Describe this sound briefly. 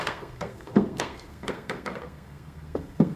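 Footsteps in hard-soled shoes on wooden floorboards: about ten sharp knocks at an uneven pace.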